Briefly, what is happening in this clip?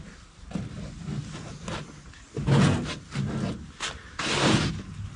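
Thumps and knocks of a canoe hull as someone steps in and shifts their weight aboard.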